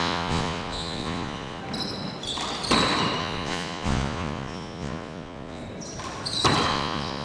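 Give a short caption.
Handball rally.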